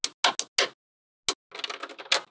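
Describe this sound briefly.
Small magnetic balls clicking sharply as they snap onto one another, in quick clusters of several clicks, some trailed by a brief rattle, with silent pauses between clusters.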